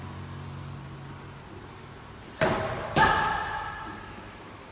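Two gloved strikes landing on focus pads a little past halfway, about half a second apart, each a sharp smack followed by a brief ringing.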